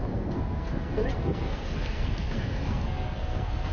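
Wind buffeting the microphone in a loud, uneven rumble, over surf washing on the rocks below.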